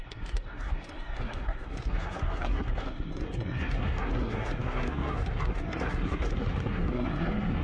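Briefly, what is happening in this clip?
Mountain bike rolling fast down a rough gravel trail, with wind buffeting the action camera and the bike clattering over the stones.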